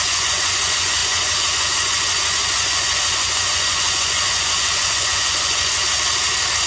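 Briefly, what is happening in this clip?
Small electric air compressor running with a steady hum and hiss while inflating a balloon through a tube.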